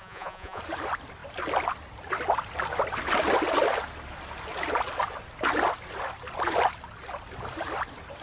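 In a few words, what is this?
water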